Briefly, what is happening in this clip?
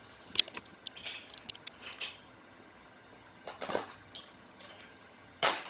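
Small plastic toys (blocks, stacking cups and plastic rings) being handled by babies: irregular clicks, clacks and clatters.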